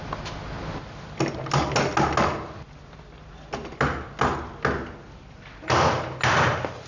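Knocking on a heavy wooden door: a quick run of about five knocks, then four lighter knocks, then two loud heavy thuds against the door.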